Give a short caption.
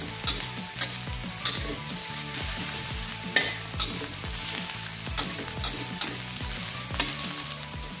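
Fried rice sizzling in a steel wok as a metal spatula stir-fries it.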